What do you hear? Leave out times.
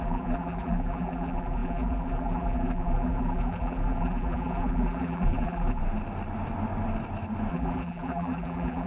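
Mazda MX5's four-cylinder engine droning at a steady cruise under road and wind noise.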